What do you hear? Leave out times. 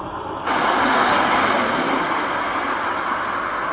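Street traffic noise.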